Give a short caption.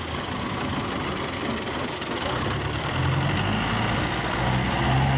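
Belarus tractor's diesel engine working under load as the tractor pushes soil up a bank with its front blade.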